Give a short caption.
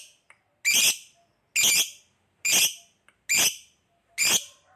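Fischer's lovebird singing a long, rapid chattering trill.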